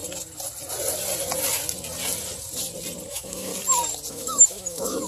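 Redbone coonhound puppies whining and making low wavering grumbles as they play, with a few short high yips about three and a half seconds in.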